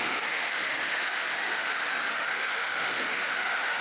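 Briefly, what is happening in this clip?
Mascletà firecrackers going off in a dense, continuous rattle over a high hiss that sinks slowly in pitch.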